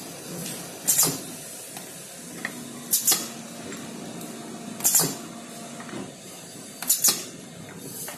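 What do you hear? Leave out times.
Rotary bottle filling, plugging and capping machine cycling.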